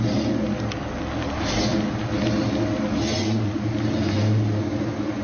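A 1970 Pontiac GTO's V8 running with a steady low exhaust rumble as the car moves off at low speed, with two brief hissing sounds along the way.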